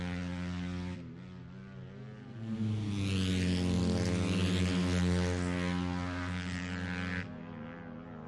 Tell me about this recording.
moto three qualifying two ... wellington straight ... dpa 4060s to MixPre3 ...